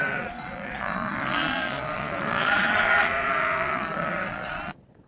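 A flock of sheep bleating, many calls overlapping at once, cutting off suddenly near the end.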